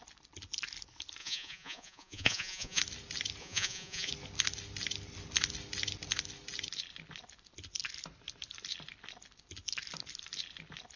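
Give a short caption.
Disposable plastic gloves crackling and rubbing on skin as hands knead the neck, a dense run of small crinkly clicks.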